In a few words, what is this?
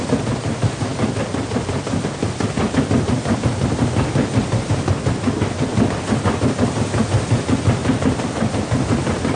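paddle wheel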